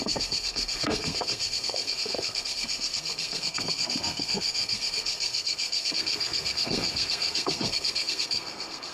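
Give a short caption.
Steady high-pitched chorus of insects chirping, with scattered knocks and clicks.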